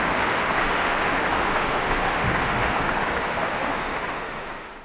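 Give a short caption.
Audience applauding in a concert hall just after an orchestra's last chord dies away. The clapping builds quickly, holds steady.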